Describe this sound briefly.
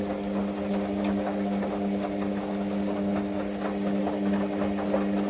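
Hoover Dynamic Next 8 kg washing machine running during its wash: a steady mechanical hum with scattered clicks and knocks.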